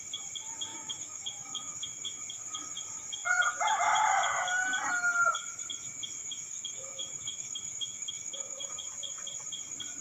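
Crickets chirping steadily at about four chirps a second over a continuous high insect trill. Near the middle a single louder, drawn-out pitched call sounds for about two seconds.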